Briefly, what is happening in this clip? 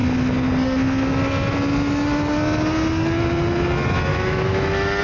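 1996 Suzuki GSX-R 750 SRAD's inline-four engine on track, climbing and easing through the revs with the throttle, with three quick gear changes.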